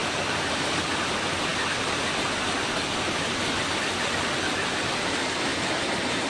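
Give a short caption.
Plasser & Theurer RMW 1500 ballast cleaning machine at work: a loud, steady din of its machinery with the rush of ballast stones being moved.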